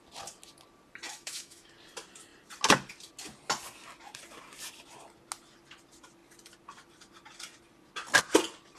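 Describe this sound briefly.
Trading cards being handled and set down on a tabletop: scattered light taps and clicks, over a faint steady hum.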